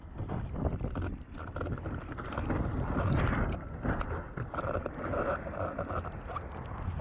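Gusty wind buffeting the microphone, with water rushing and splashing against a windsurf board moving at speed. The rush rises and falls with the gusts.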